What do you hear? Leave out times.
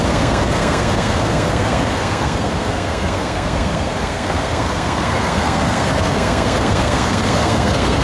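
Ocean surf breaking over and around rocks.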